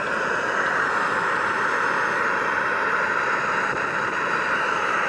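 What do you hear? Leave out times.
Fire-Maple Fixed Star canister gas stove. The gas hisses faintly with the valve opened.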